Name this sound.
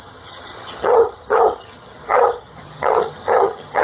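dog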